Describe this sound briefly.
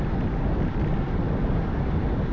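Steady wind noise buffeting the microphone of a cyclist riding at speed, a dense low rush that never lets up.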